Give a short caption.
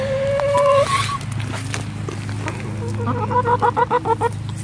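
Domestic hen vocalizing: one long drawn-out call rising slightly in pitch.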